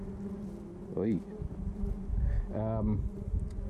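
A flying insect buzzing: a steady hum that swells and sweeps in pitch as it passes close twice, about a second in and again near the three-second mark.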